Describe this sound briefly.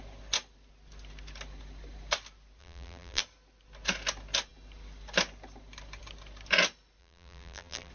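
Sharp mechanical clicks and clunks, about a dozen spaced irregularly, as the controls of a Walter 101 reel-to-reel tape recorder are switched by hand, over a steady hum.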